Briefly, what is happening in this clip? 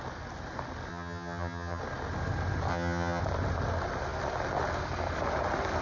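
GMC pickup truck's engine running as it pulls a boat on its trailer slowly past, its tyres crunching over gravel.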